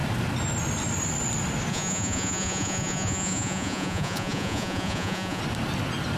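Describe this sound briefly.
Steady outdoor background noise, a low rumble with hiss.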